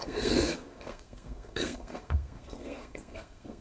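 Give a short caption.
Close-miked eating of cold raw-fish soup (mulhoe) with noodles: crunchy chewing of raw fish and vegetables throughout.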